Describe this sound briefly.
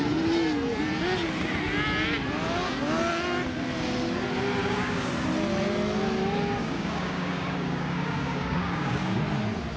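Several kartcross buggies' engines racing together, revving hard, their pitch climbing and dropping again and again over one another.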